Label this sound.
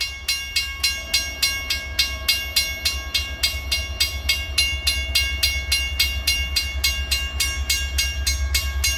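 train horn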